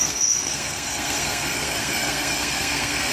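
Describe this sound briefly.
Orion VII Next Generation CNG transit bus pulling away from a stop and driving off, its natural-gas engine and drivetrain running steadily as it goes. Passing car traffic joins it.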